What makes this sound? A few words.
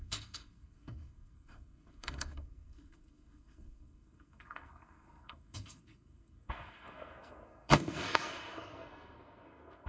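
rifle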